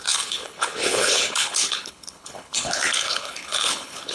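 Close wet chewing, lip smacks and slurps of people eating ogbono soup with meat and potato fufu by hand, coming in irregular short bursts with a brief lull near the middle.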